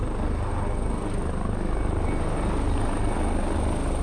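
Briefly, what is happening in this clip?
Helicopter running nearby.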